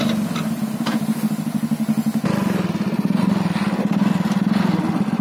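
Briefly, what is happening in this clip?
Small walk-behind tiller engine running steadily under load while its ridger attachment cuts a furrow through soil.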